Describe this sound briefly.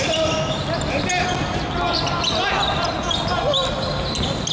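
Footballers shouting and calling to each other across an outdoor court, with repeated thuds of the ball being kicked and bouncing on the hard playing surface.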